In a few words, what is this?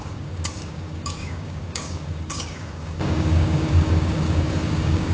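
spoon stirring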